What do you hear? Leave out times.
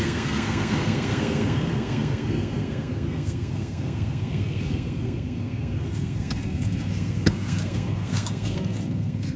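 Automatic tunnel car wash running.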